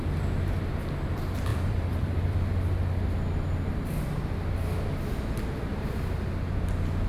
Jinshan South Road, Taipei City - Under the viaduct